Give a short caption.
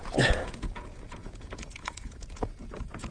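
Scattered light taps and knocks of a largemouth bass being handled and laid on a measuring board on a plastic kayak deck.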